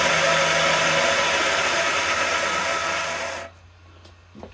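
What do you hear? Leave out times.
Milling machine spindle running with a valve seat cutter on a cast-iron 12G940 A-series cylinder head.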